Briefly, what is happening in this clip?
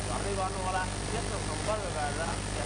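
A steady, loud low hum that does not change, with a man's voice talking faintly underneath it and a constant high-pitched whine.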